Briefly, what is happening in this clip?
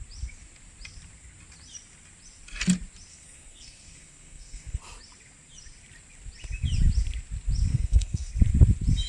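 Forest ambience.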